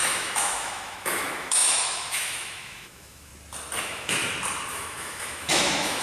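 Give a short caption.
Table tennis rally.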